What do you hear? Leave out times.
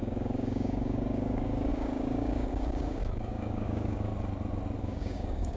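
Motorcycle engine pulling through city traffic. The revs climb in each gear and drop back at each shift.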